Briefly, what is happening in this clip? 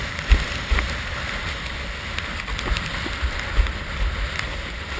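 Wind buffeting a head-mounted GoPro's microphone in uneven gusts, over the rush and slap of choppy water against a windsurf board sailing along.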